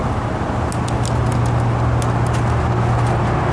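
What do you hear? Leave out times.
A distant engine hums steadily and grows slowly louder, with a few faint clicks over it.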